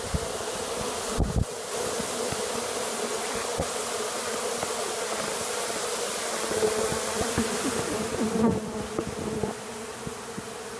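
Steady buzzing hum of a large honeybee colony exposed in an opened ceiling, many bees flying. Two sharp knocks come about a second in, with a few lighter taps later.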